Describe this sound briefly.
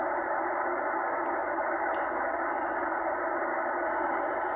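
Tecsun H-501X shortwave receiver in upper sideband mode, hissing with steady band noise and no station audible as it is tuned up in 1 kHz steps around 3.2 MHz. The hiss is narrow and muffled, with the highs and lows cut off by the receiver's sideband filter.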